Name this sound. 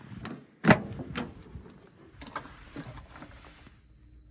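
truck door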